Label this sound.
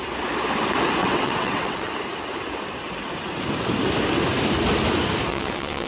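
ocean waves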